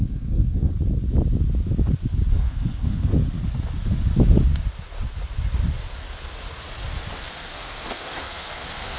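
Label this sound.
flowing water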